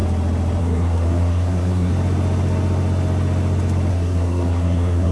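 Cessna T206H's turbocharged six-cylinder Lycoming engine held steady at about 1800 RPM during the pre-takeoff run-up, heard from inside the cockpit as a loud, even drone with a strong low hum.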